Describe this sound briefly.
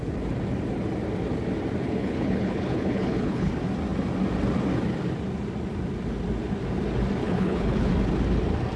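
Automatic car wash heard from inside the car: water jets spraying over the windshield and body, with a steady hum underneath.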